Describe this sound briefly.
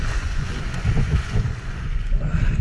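Windsurfer planing at speed: wind buffeting the boom-mounted camera's microphone over rushing water under the board, a steady rumble.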